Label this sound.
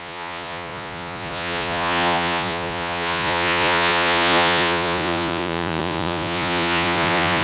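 ocean waves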